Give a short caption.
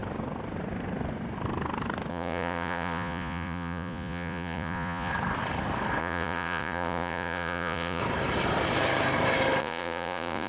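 Airbus AS365 Dauphin helicopter lifting off and climbing away, its turbines and rotors growing steadily louder as it comes closer.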